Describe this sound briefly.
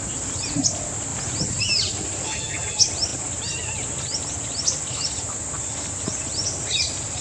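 Wild outdoor ambience.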